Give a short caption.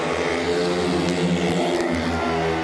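Speedway motorcycles racing flat out in a pack, their single-cylinder methanol engines running loud at high revs, the engine note wavering up and down as the riders throttle through the bend.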